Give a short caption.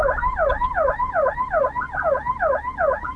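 Ambulance siren on a fast yelp.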